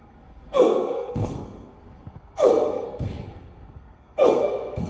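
Three jump squat reps, about one every two seconds. Each rep has a sharp exhaled grunt that falls in pitch, then about half a second later a dull thud of bare feet landing on the matted gym floor.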